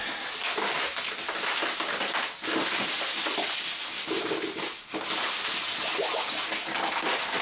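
Granulated sugar pouring out of a paper bag into a plastic bucket as a steady hiss, with the paper bag crinkling and rustling as it is opened and tipped.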